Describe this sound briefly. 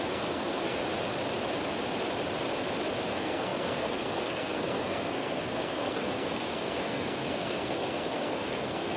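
Steady in-flight noise of a Skyranger microlight: the engine and propeller drone under a rush of airflow on the microphone, without change.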